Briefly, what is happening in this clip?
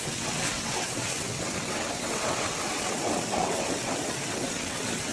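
Pressure washer spraying water at high pressure onto a mud-covered dirt bike.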